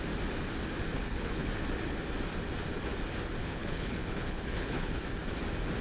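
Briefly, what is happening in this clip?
Piaggio Medley 125 scooter's single-cylinder four-stroke engine held at full throttle at top speed, about 100 km/h, under heavy steady wind rush on the helmet-side microphone.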